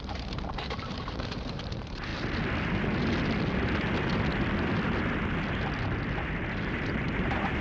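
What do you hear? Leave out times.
Wooden huts burning in a large fire: a dense, steady rushing noise.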